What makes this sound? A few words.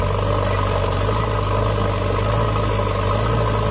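engine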